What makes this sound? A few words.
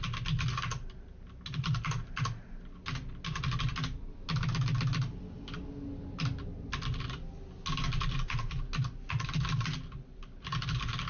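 keyboard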